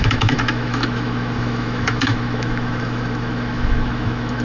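Typing on a computer keyboard: a quick run of key clicks, then a couple of single key presses, over a steady low hum.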